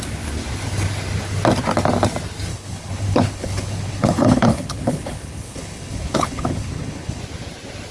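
Stones knocking against the bottom of a stainless steel basin as they are set down one by one over its drilled drainage holes: a string of about seven sharp knocks, some in quick pairs.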